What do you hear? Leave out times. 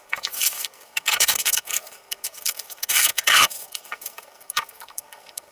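Masking tape being pulled off the roll and torn, with masking paper rustling, in short scattered rasps and clicks; three clusters stand out as louder.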